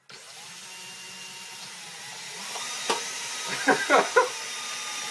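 Power drill turning a vise's lead screw, its motor whining steadily and rising slightly in pitch as the load builds. A sharp click a little after two and a half seconds in, then a few loud creaking crunches around three and a half seconds in as the tin can buckles between the jaws.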